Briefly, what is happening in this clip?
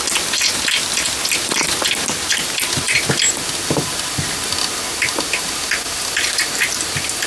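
A North American porcupine chewing corn: a rapid run of crisp clicking crunches from its teeth, easing off into quieter pauses a couple of times.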